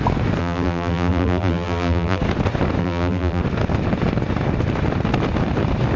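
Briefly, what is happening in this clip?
Honda Forza 125 scooter's single-cylinder engine pulling away and climbing in pitch.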